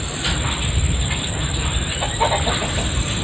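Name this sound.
rooster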